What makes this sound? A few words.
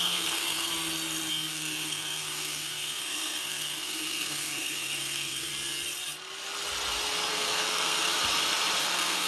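angle grinder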